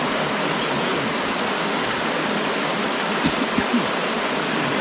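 Shallow jungle river running steadily over rocks. A few light knocks sound about three and a half seconds in.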